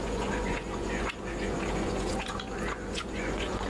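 Close-miked eating sounds: wet chewing of rice and mutton curry eaten by hand, with a steel spoon scooping gravy and clicking against the steel bowl and plates several times, over a steady low hum.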